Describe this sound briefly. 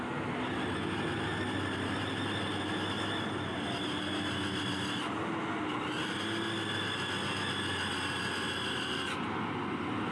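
Loaded Hino FM1J diesel trucks driving past close by on an uphill road. Their engines give a steady drone with a high whine above it, and the sound changes abruptly a few times.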